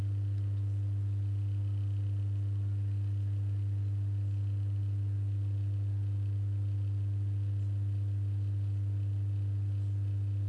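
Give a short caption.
A loud, steady low hum with a few faint overtones, unchanging throughout.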